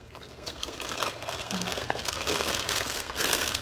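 Yellow paper burger wrapper being crumpled and scrunched in the hands, a crinkling that starts under a second in and grows louder toward the end.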